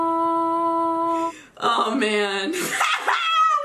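A woman's voice holding one long, steady sung note that breaks off about one and a half seconds in. After a brief gap come lively voice sounds with sliding pitch and laughter.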